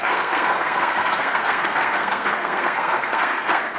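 Audience applauding, a dense, steady clapping that begins to thin out near the end.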